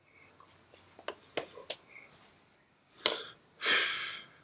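A person breathing out while signing: a few soft mouth or hand clicks, then two breathy puffs of air, a short one about three seconds in and a longer sigh-like one just after.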